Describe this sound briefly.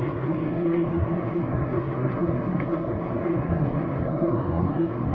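A steady mechanical drone, like a motor running at constant speed, holding one unchanging pitch throughout.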